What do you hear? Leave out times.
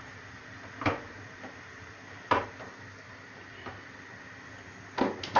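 Thin dry yufka pastry sheets crackling and rustling in short, sharp bursts as they are folded by hand on a wooden board, over a steady faint hiss from a gözleme cooking on the griddle.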